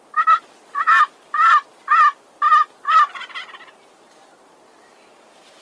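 A series of six loud turkey yelps, evenly spaced at about two a second, tailing off into a few softer notes.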